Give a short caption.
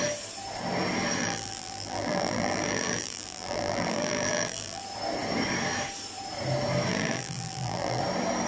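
Vacuum cleaner running with a high motor whine, its nozzle drawn back and forth over fabric sofa cushions.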